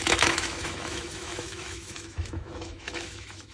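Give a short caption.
Slices of gym chalk dusted with Holi powder crunching as they are crushed.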